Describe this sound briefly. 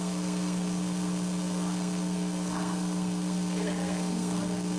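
Steady electrical mains hum in the sound system, with a strong low tone and a fainter buzz of higher tones above it. Only faint, indistinct room sounds lie underneath.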